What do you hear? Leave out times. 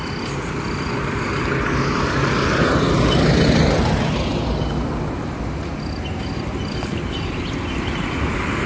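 Roadside traffic: cars passing on a paved road, the sound swelling as vehicles go by over a steady low rumble.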